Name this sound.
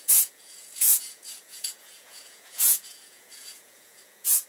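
spray can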